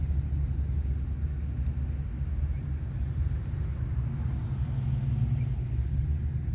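Classic cars driving slowly past in a cruise, their engines giving a steady low rumble that swells a little about halfway through.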